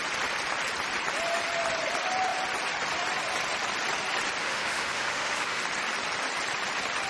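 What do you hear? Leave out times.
Large concert audience applauding steadily.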